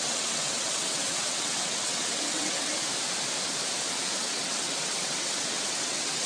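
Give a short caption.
Nabegataki waterfall pouring into its plunge pool: a steady, even rush of falling water that stays high in pitch and does not change.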